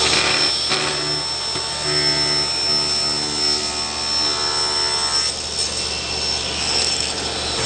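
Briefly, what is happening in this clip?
Table saw running and ripping wooden cutting-board blanks, several cuts one after another over a steady motor hum.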